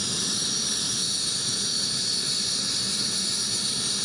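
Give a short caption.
Turbine engines of a Mi-2 crop-spraying helicopter running, a steady high whine over a constant engine rush.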